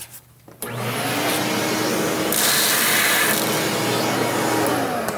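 Shop vacuum switched on about a second in, its motor whining up to speed, with a louder rush of suction for about a second in the middle as it draws leftover coffee beans out of the espresso machine's grinder well; the motor winds down near the end.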